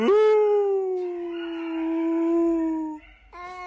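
Tabby cat yowling: one long, loud howl that swoops up at the start, then holds and slowly sinks for about three seconds. After a brief break a second long, steady yowl begins near the end.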